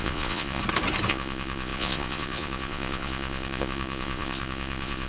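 A boat engine idling steadily, with a few sharp clicks and knocks as a lobster pot is handled.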